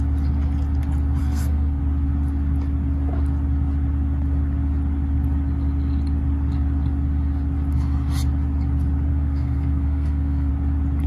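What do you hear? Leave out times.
A steady low mechanical hum with a constant droning tone that does not change, and a few faint clicks from a man chewing a burger.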